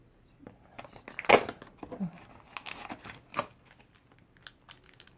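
Small foil-wrapped treat sachet crinkling as it is pulled out of a cardboard advent-calendar window, with some tearing of the cardboard: a run of irregular crackles and clicks, loudest about a second in.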